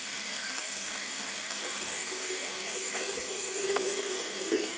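Bathroom faucet water starting suddenly and running steadily into a glass coffee carafe held under the tap, rinsing it out. A single light knock about four seconds in.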